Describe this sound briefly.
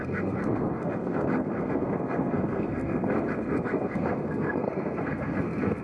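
Bicycle riding noise, wind on the microphone and tyres on concrete, with the quick patter of a dog's paws trotting alongside on the pavement.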